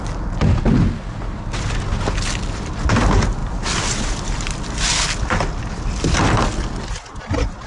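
Thumps, knocks and footsteps of someone moving about inside a fibreglass runabout boat while shifting the engine cover and debris. Two loud thumps come about half a second in, followed by scattered knocks and scraping, rustling sounds.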